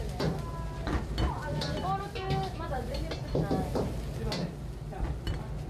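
Fried rice sizzling in a steel wok over a gas burner, with a metal ladle clanking against the wok again and again at an irregular pace.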